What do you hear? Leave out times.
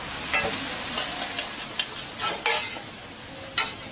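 Bread sizzling on a steel griddle under a heavy iron press plate, with sharp clicks and scrapes of metal utensils against the griddle.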